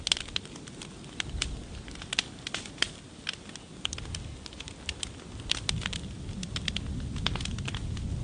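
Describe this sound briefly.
Upright piano burning in the open.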